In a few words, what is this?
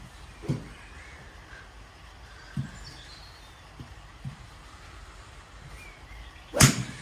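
golf shot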